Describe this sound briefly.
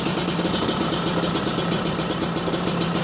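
2003 GasGas EC 125 two-stroke dirt bike engine idling with a rapid, uneven burble.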